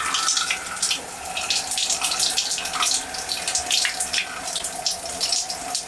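Shower water running steadily, with many short wet crackles and squelches as hands rub flaxseed gel together and rake it through soaking-wet hair.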